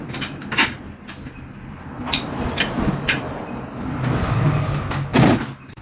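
Aluminium profile pieces being handled and fitted by hand: a few sharp clicks and knocks, the loudest a little before five and a half seconds in.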